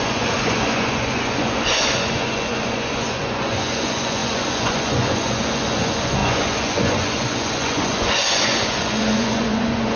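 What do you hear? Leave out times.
Electric blow moulding machine running with a steady hum.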